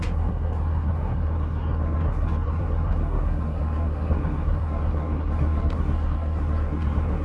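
Cummins diesel engine of a pickup truck running under way, a steady low drone heard from inside the cab, with a faint steady whine above it.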